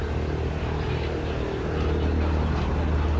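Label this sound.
vehicle engine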